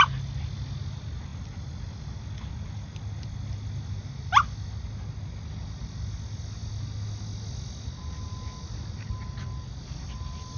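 A small dog's short, high yips: one right at the start and one about four and a half seconds in, over a steady low background rumble.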